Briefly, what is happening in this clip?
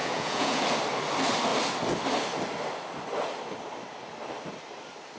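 A freight train of mostly empty container flatcars passes at speed, its wheels clattering over the rail joints in a steady, even rhythm.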